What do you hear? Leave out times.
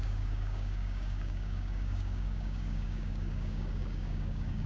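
UAZ off-roader's engine running steadily under load while wading through swamp mud.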